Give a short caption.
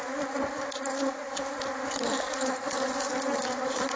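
Many honeybees buzzing as they fly around the hives close to the microphone, a steady hum with scattered small clicks.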